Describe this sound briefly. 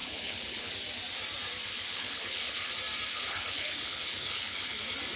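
Oxy-fuel gas cutting torch hissing steadily as it cuts through steel plate.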